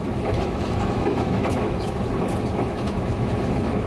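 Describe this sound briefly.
Czech Railways class 854 diesel railcar running along the line, heard from the driver's cab: a steady diesel engine hum with wheels clicking over rail joints.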